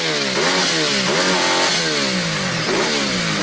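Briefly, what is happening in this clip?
Ducati L-twin motorcycle engines revved over and over in quick blips.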